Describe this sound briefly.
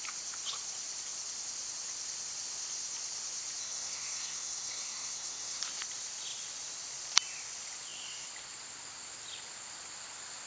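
Steady high-pitched chirring of insects, with a few sharp clicks scattered through it.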